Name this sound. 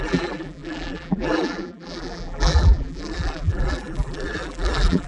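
breathing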